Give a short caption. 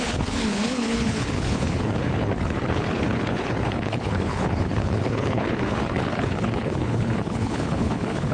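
Quadcopter drone's motors and propellers heard through its onboard camera microphone: a steady loud whirring with wind rush.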